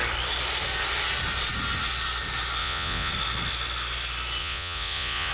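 Power saw running steadily as it cuts through the end of a wooden rafter, trimming it to length. It starts abruptly and stops just before the end.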